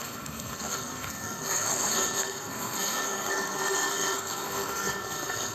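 Tech Line robotic lawn mower running over grass: a steady electric motor whine from its drive and blade motors, getting louder about one and a half seconds in.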